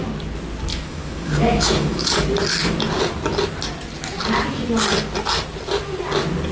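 Crunchy snacks being bitten and chewed: a run of quiet, irregular short crunches, the loudest about five seconds in.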